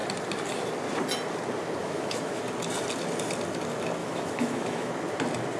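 Pork broth bubbling in a steel pot while a wire-mesh noodle basket is jiggled in it to blanch pork, with scattered light clicks of the wire basket against the pot.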